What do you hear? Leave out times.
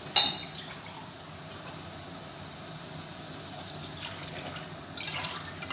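Water poured from a glass jug into a pan on the stove, with scattered sharp clinks and knocks of glass and cookware.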